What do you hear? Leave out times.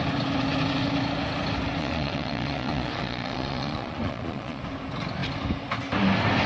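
Scania R580's 16-litre V8 diesel engine running steadily at low revs as the truck slowly hauls a loaded low-loader trailer.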